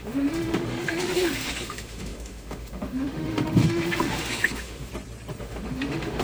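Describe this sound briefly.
Top-load washing machine agitating a full load of laundry in water.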